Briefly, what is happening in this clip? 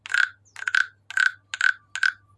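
Wooden frog guiro, a croaking-frog percussion instrument, played with its wooden stick drawn across the ridged back.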